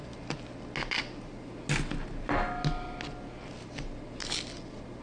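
Scattered small clicks and rustles of a potted plant and pot being handled, with one sharper clink about two and a half seconds in that rings briefly.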